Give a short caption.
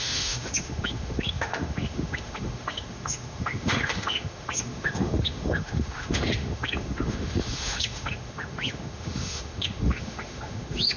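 Pheasants in an aviary giving scattered short clucks and chirps, with now and then a flurry of wing flapping. The birds in the pen are golden, Lady Amherst's and silver pheasants.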